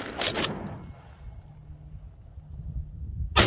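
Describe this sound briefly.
Shotgun shots at flying ducks.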